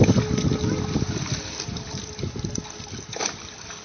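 Pond water splashing and pouring as fish are scooped out of a drawn-in net with plastic buckets and baskets, water streaming back out of them. It is loudest about the first second and a half, with one sharper splash a little past three seconds in.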